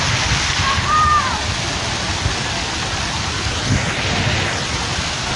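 Many small jets of a ground-level plaza fountain spraying up and splashing back onto the paving: a steady, even hiss like heavy rain. A brief high-pitched cry rises and falls about half a second in.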